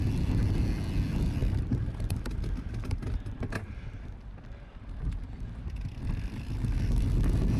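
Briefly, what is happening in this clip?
Mountain bike being ridden.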